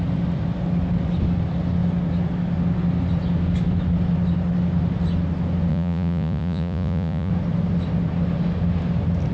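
Steady low drone of a ship's engine, with a single sharp click near the end.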